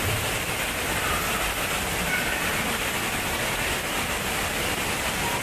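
Steady, even background roar of an indoor water park: water running and splashing from the water play structure and slides, with no clear single event.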